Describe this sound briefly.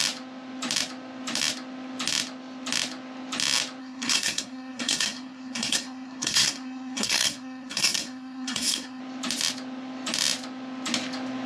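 MIG welder stitch-welding thin sheet-steel body panel.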